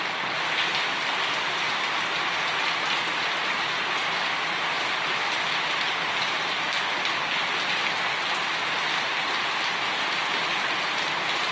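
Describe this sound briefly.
Steady rainfall: an even hiss with light droplet ticks scattered through it.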